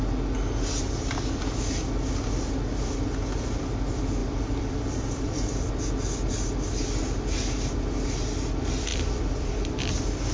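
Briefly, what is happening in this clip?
Steady low running hum of a patrol car heard from inside its cabin.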